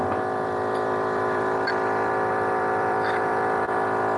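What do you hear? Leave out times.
A steady machine hum with several pitches held level. A few light metallic clicks.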